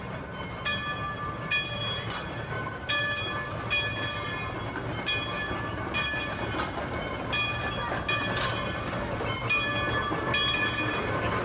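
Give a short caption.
Steam locomotive bell rung over and over at a steady pace, each strike ringing on, as a geared steam locomotive pulls into the station, with the locomotive and its cars rumbling underneath.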